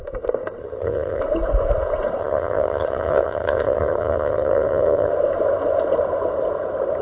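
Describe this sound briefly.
Underwater sound of a swimming pool heard through a submerged camera: a steady muffled rushing of water.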